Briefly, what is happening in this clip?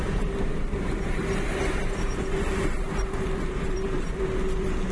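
A vehicle's engine and road rumble heard on board while cruising on a highway.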